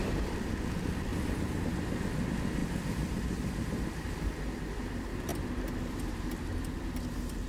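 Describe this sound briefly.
A car's engine and road noise heard from inside the cabin while driving, in a car that is said to be making knocking sounds.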